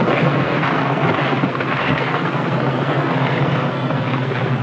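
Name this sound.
bulldozer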